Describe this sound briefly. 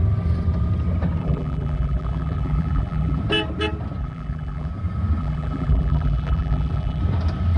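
Cabin noise of a Tata Magic van converted to electric drive, on the move: a steady low road rumble with a faint steady whine and no engine sound.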